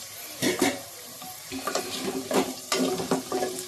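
Wooden spatula stirring and scraping against the steel walls of a pressure cooker, knocking irregularly, while diced carrots and sliced onions sauté in butter and oil with a light sizzle.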